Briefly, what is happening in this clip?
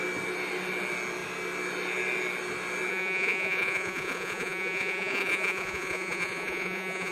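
Electric hand mixer running steadily with its wire beaters in a stainless steel bowl of stiff bread dough.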